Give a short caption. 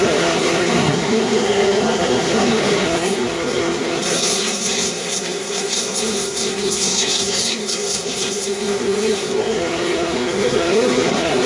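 Compressed-air blow gun hissing as it blows out the cooling fins of an Evolution V-twin engine, over a steady hum.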